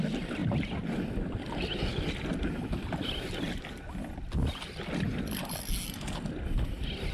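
Wind buffeting the microphone over water lapping against a small outrigger fishing canoe, with a couple of sharp knocks about four and a half and six and a half seconds in.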